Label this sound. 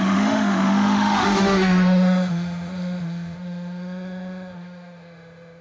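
rally car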